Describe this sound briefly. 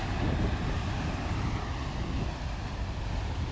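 Wind buffeting the microphone over ocean surf washing on a rocky shore.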